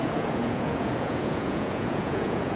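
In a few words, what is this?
swallow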